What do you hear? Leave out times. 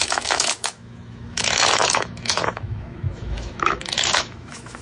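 Dominoes toppling in a series of separate short runs, each a quick clatter of clicks as the tiles knock into one another and land on the floor.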